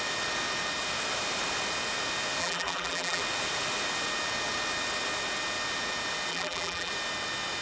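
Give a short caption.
FPV model aircraft's motor and propeller running steadily in flight, heard through the onboard camera: a steady whine over rushing air.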